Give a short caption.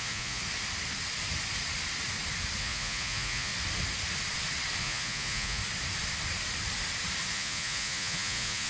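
Steady rushing of a waterfall and white water tumbling over rocks into a plunge pool, with an uneven low rumble underneath.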